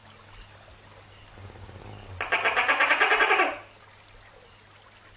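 Tokay gecko giving its rapid rattling trill once, about two and a half seconds in: a fast pulsing call a little over a second long that swells in loudness.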